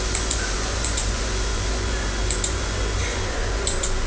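Computer mouse button clicked about four times, each click a quick double tick of press and release, over a steady low hum. The clicks are the debugger's step button being pressed.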